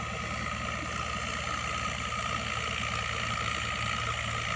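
Motorboat engine running steadily at an even pace, with a fast regular low pulsing and a steady whine above it.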